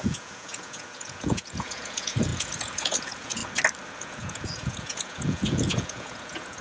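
Wind buffeting the camera microphone in irregular low gusts, over a steady rushing noise, with scattered light ticks and rustles.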